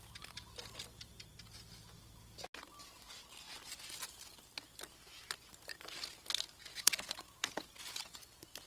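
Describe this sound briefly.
Wood fire of sticks and dry leaves crackling in a clay stove.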